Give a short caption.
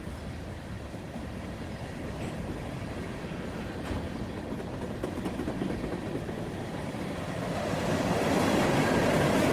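Freight cars of a mixed freight train rolling past at track speed, their steel wheels rumbling and clicking on the rails in a steady clickety-clack.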